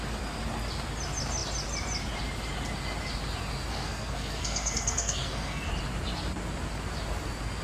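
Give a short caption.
Birds calling.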